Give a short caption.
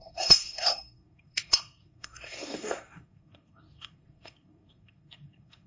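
Drinking and eating from a glass with a metal spoon: a few sharp clinks of the spoon against the glass, sips and slurps of the drink, and chewing and swallowing sounds close to the microphone.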